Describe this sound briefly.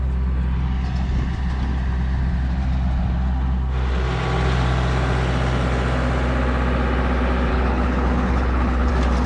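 Heavy equipment, a skid-steer loader and a dump truck, with engines running steadily and a constant low hum.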